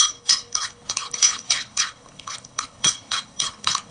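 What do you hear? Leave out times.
Metal spoon clinking against the side of a bowl while stirring thick sour cream with grated garlic.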